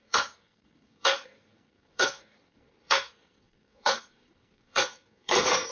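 Mechanical pendulum metronome ticking steadily, one sharp tick a little less than a second apart. Near the end a louder burst of noise covers the ticks.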